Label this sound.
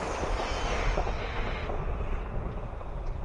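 howitzer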